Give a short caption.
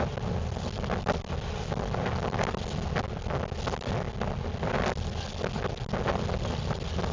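Wind buffeting the microphone in irregular gusts over a steady low rumble from the whale-watching boat's engine.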